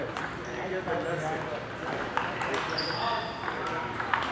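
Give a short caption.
Table tennis balls being hit and bouncing on tables across a large hall: sharp clicks come irregularly throughout, mixed with short high squeaks and the murmur of voices.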